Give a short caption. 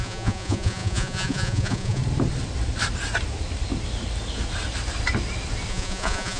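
Irregular light clicks and taps of cooking utensils being worked against a pot or bowl, over a steady low rumble.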